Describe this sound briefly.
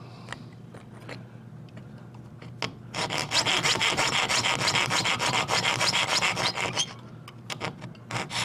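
Jeweller's piercing saw with a very fine blade cutting out a clock wheel blank by hand, in rapid, steady strokes.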